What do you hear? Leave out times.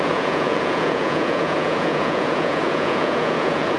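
MR-73 rubber-tyred metro train heard from inside the car, pulling away from a station and running into the tunnel.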